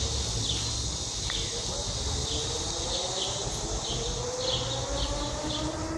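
Outdoor ambience: a low rumble of wind on the microphone, with insects chirping in short, high, evenly repeated notes about twice a second. Under it a faint distant tone slowly rises in pitch over several seconds.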